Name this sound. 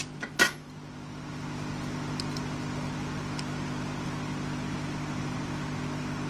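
hand tools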